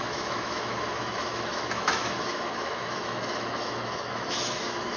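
Koppel window-type air conditioner running steadily, now working again after repair: an even rush of air from its fan over a low hum. A single sharp click about two seconds in.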